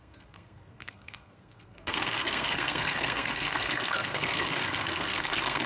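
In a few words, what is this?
mixer grinder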